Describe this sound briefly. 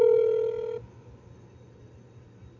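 Telephone ringback tone heard through a phone speaker.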